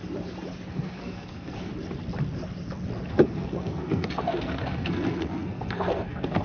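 Small waves slapping and lapping against the hull of a fiberglass bass boat, with light wind on the microphone and a steady low hum underneath.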